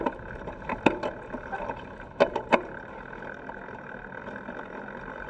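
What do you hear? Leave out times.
Riding noise of a cyclocross bike picked up on its frame: a steady rattle and hum of tyres and drivetrain on sand and dirt, with sharp knocks from bumps now and then.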